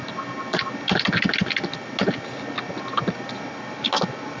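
Typing on a computer keyboard: scattered keystroke clicks, with a quick run of keys between a half and one and a half seconds in and single taps around it.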